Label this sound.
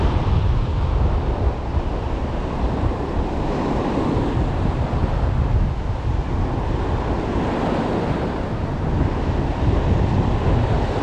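ocean waves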